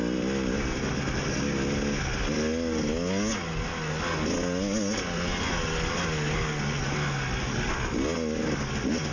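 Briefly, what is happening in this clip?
Dirt bike engine ridden off-road, revving up and down over and over as the throttle is opened and closed, its pitch climbing and falling in short sweeps.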